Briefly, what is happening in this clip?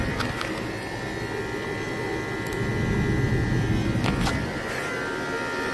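Small electric motor spinning a propeller in air.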